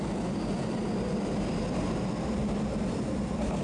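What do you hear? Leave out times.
Keikyu 1000 series electric train pulling out of a station.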